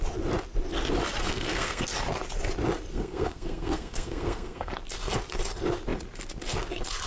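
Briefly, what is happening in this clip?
Close-miked chewing of crunchy frozen ice, a dense, irregular run of sharp crunches that goes on without a break.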